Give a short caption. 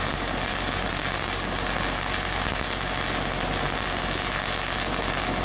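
Self-shielded flux-core arc welding with Lincoln NR-232 .068 in wire from an LN-25 wire feeder: a continuous, loud crackling, sizzling arc as a bead is dragged.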